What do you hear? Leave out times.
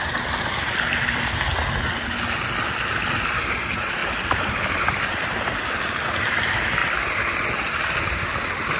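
Water from a fountain jet splashing steadily into a round pool.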